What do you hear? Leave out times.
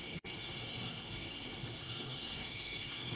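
Small electric motor pump running with a steady hum and buzz while it circulates water through plastic tubing.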